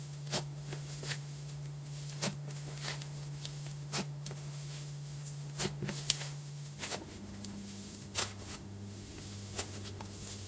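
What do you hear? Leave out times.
Cloud slime made with instant snow being squeezed, stretched and pulled apart by hand: soft tearing with many irregular sharp crackles and pops.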